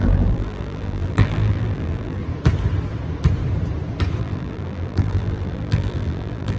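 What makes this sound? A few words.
basketball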